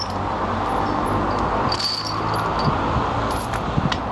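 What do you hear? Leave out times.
Steel tyre-protection chain links clinking and rattling as the chain is handled on a large wheel-loader tyre.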